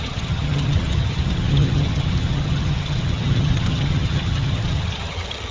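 Beef, potatoes and onions frying in oil in a large steel disc pan over a wood fire: a steady sizzle that stops suddenly a little after four and a half seconds in.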